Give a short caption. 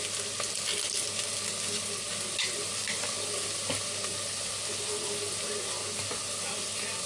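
Onions sizzling steadily in a frying pan, with scattered sharp clicks and pops.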